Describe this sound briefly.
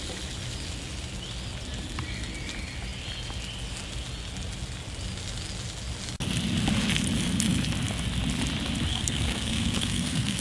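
Small wood fire burning in a folding camp stove with scattered crackles, under steady rain.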